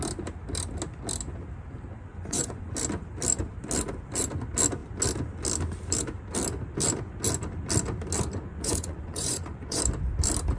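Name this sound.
ratchet wrench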